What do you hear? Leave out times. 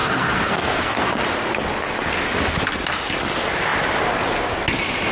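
Hockey play: a steady scraping hiss of skates with scattered sharp clacks of sticks and puck.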